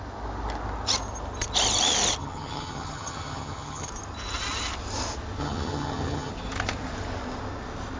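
A cordless drill-driver spinning briefly about two seconds in as it backs out a fixing at the top of a uPVC door frame. Scattered clicks and rustling of small parts being handled follow, under a low steady rumble.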